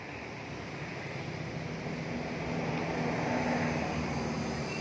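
Background vehicle noise: a steady rushing with a low engine hum, swelling about halfway through and easing off slightly.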